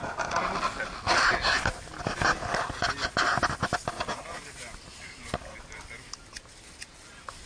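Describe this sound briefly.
Camping gear being handled and packed: rustling and scraping of a foam sleeping mat, a backpack and plastic bags, coming in irregular bursts with quiet stretches between.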